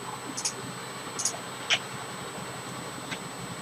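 Computer mouse button clicks: a few short clicks, some in quick press-and-release pairs, roughly one every half second to a second, over faint room noise.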